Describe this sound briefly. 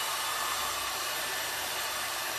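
Electric heat gun switched on and running steadily, a continuous rush of hot air with a faint steady whine, blown onto cured epoxy resin around a floor drain cover to soften it.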